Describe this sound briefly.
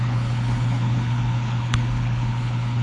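Two computer fans mounted in a keezer's collar running, one blowing up and one down to circulate the cold air: a steady low hum with an airy whoosh.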